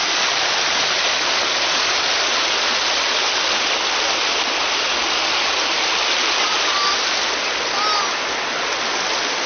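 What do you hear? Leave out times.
Shallow creek water rushing over rocks and small rapids, a steady, even rush.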